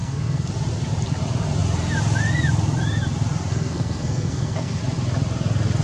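A steady low rumble throughout, with three short high chirps that rise and fall about one and a half to two and a half seconds in.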